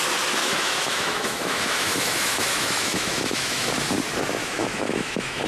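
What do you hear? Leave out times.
Fuse of a large Polish firecracker hissing as it burns down, with scattered crackles.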